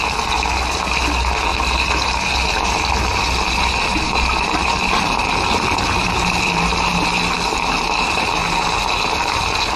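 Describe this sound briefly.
Water heating to a boil in a small covered pan over a burning alcohol stove.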